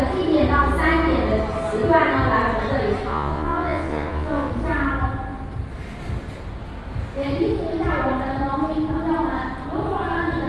Taipei EXPO Park, Taiwan - soundwalk
Walking through the bazaar
Taipei City, Taiwan, April 2014